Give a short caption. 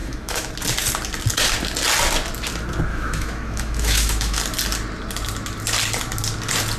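Foil wrappers of 2021-22 Upper Deck hockey card packs being torn open and crinkled by hand.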